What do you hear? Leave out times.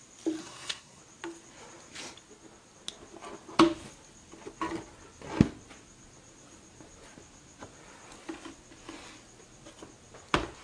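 Adhesive tape being worked onto a plywood shelf by hand: rubbing and scraping as it is pressed down.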